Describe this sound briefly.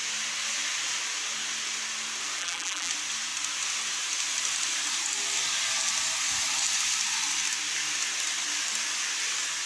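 Model train running on the layout's track: a steady hissing rush of wheels on rail and motor.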